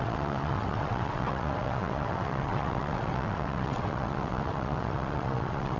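Steady low rumble of vehicle engines and traffic, with no sudden events.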